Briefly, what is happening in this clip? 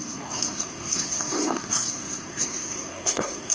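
A spoon scraping soft cooked semolina dough out of a pan onto a ceramic plate.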